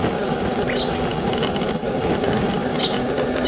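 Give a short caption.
Great tit pecking at tree bark.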